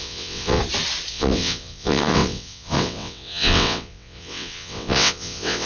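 Straw bedding rustling and crunching as a Shetland pony mare in labour goes down onto her side, with a heavier thump of her body settling into the straw about one and a half seconds in and a few more shifting rustles after.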